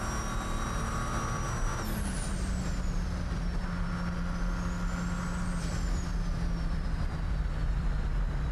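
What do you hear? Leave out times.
Big-turbo Mercedes W124 300TD OM606 straight-six diesel running 43 psi of boost, heard from inside the cabin while driving. The engine holds a steady drone. A high turbo whine rises in long glides and drops back several times as the throttle is worked.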